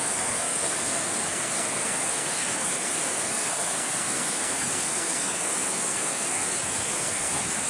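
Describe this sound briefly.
Steady, unbroken rush of flowing water, even in level, with no distinct splashes or breaks.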